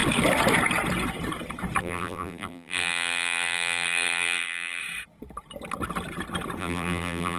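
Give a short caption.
Scuba diver breathing underwater through a regulator.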